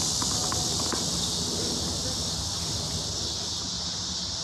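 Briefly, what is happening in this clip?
Steady high-pitched drone of summer insects, over a low background rumble.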